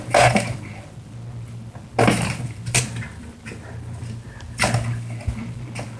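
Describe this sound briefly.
A conure rummaging and chewing in a cardboard cereal box: irregular crinkling, scratching and clicking taps of beak and claws on the cardboard.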